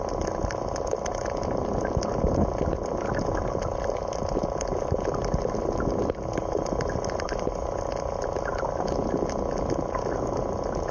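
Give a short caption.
Underwater reef ambience picked up by a submerged camera: a steady wash of water noise with constant irregular crackling clicks and a faint steady hum.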